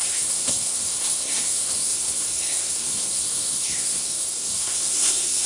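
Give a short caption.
Alcohol-fired Gauge 1 live steam model of a JNR C57 locomotive hissing steam steadily.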